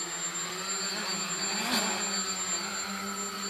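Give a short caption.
Electric motors and propellers of a small multicopter hovering, a steady pitched hum whose pitch keeps wavering as the motor speeds are corrected.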